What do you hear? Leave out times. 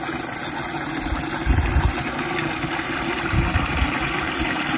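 Steady trickle of running water.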